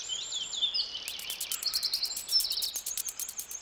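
Small birds chirping in quick, high calls. About a second in, a fast, even, high-pitched ticking trill joins them and keeps going.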